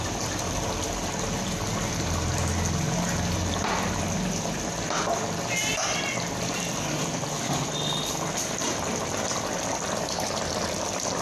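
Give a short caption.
Fish curry simmering in a clay pot, a steady low bubbling.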